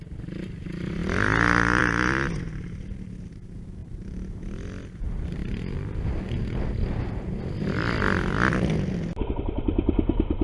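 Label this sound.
dirt bike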